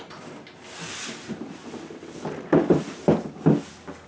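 Large cardboard box being handled and set down on a wooden floor: a soft rustle about a second in, then four sharp knocks in quick succession a little after halfway.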